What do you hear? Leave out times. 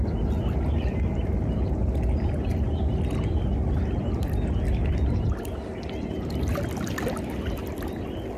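Seawater lapping and splashing against shoreline rocks, under a heavy low rumble of wind on the microphone.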